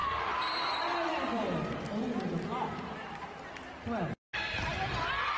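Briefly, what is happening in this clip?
Volleyball arena crowd cheering and shouting during a rally, with players' calls and the thud of the ball on hands.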